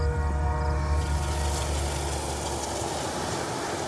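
Freight train rumbling past, with a long steady horn blast that fades out about halfway through.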